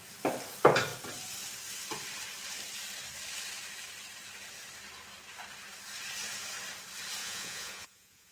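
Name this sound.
frying pan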